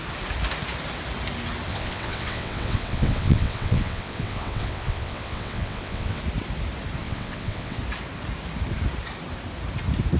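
Wind gusting through palm fronds and bamboo, with wind rumbling on the microphone; one gust swells about three seconds in and a stronger one comes just before the end.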